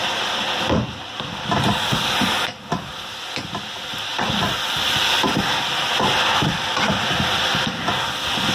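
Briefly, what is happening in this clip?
Vegetables and pork sizzling in a stainless-steel wok.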